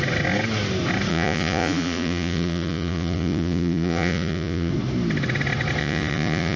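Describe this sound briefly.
Race minibike engines idling on a start grid.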